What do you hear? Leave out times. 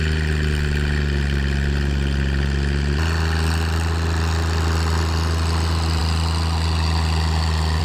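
John Deere 1025R compact tractor's three-cylinder diesel running steadily under heavy load, pulling a rear rotary tiller through wet sod, with the engine laboring.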